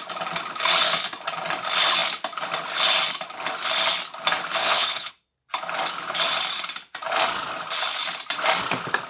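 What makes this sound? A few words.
hedge trimmer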